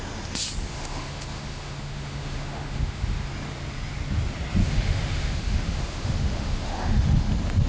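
Wind rumbling on the microphone, with a steady low hum for the first few seconds.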